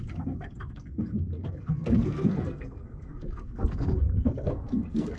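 Small waves lapping and slapping irregularly against the hull of a small aluminium boat.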